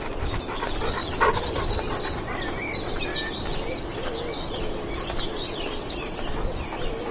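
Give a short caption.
Outdoor countryside ambience: many small birds chirping and singing over a steady low rumble.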